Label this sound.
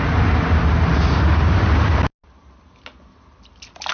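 water splashing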